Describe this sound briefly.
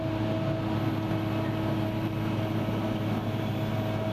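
Engine of a DESEC TL 70 turnout-laying machine running steadily, a loud hum with a clear pitch.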